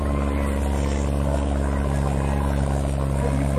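Turbocharged diesel engine of a John Deere 5310 tractor running hard and steady under load as it drags a disc harrow, its exhaust smoking heavily. A person shouts briefly near the end.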